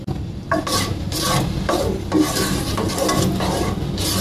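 Sliced onions being stirred in oil in a nonstick pot: a run of uneven scraping strokes that starts about half a second in.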